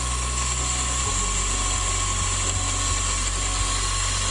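Small drill spindle running with a steady high whine while a drill bit bores a cross hole in brass rod through a guide bushing in a drilling jig.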